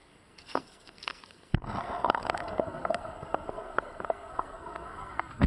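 Muffled underwater noise from a camera held under river water. About one and a half seconds in it starts abruptly as a steady hum with scattered ticks, and it cuts off just as abruptly about four seconds later. A sharp knock follows, with faint water sloshes and clicks around it.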